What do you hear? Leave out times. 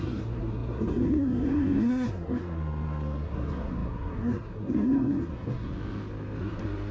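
Yamaha YZ250 two-stroke dirt bike engine running on the trail, the throttle opened in several short bursts with the pitch climbing, between stretches of steadier running.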